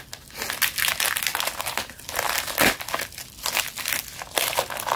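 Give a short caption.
Plastic packaging being torn open and crinkled by hand: irregular crackling and rustling with sharp snaps.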